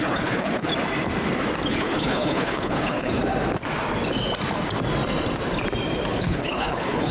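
Badminton rally on a wooden hall floor: sharp racket strikes on the shuttlecock and short high-pitched shoe squeaks as the players lunge and jump, over steady crowd chatter echoing in the hall.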